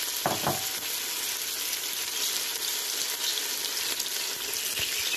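Chopped onion sizzling steadily in hot olive oil in a pot, just added and starting to fry.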